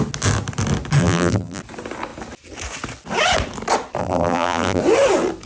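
Zipper of a hard-shell suitcase being unzipped around the case in two long pulls, with a short pause about one and a half seconds in.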